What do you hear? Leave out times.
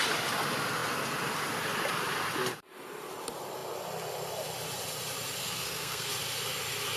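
Steady high hiss of outdoor background noise with a few faint clicks.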